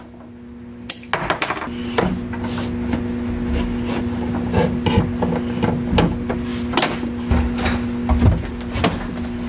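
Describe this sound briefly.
Clicks, knocks and rustles of electrical cables and tools being handled while solar panel wiring is routed.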